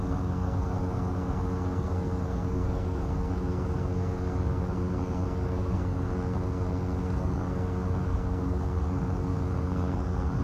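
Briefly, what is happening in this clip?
Ultralight aircraft engine and propeller running steadily at constant speed, with a steady rushing noise over the engine note.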